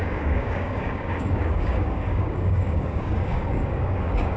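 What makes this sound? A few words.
tram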